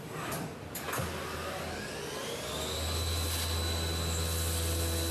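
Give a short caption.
Hurco VMX 24 vertical machining centre at work.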